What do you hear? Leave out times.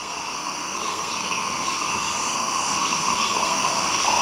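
Rural outdoor ambience fading in from silence: a steady, many-layered buzz of insects with scattered short bird chirps over it.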